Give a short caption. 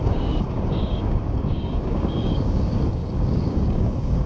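Wind rushing over the microphone in paraglider flight.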